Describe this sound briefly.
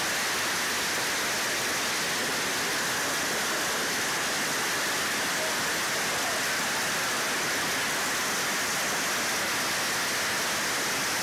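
Marble-sized hail pelting a bare tin roof with its fiberglass insulation stripped out, a crazy loud, unbroken din.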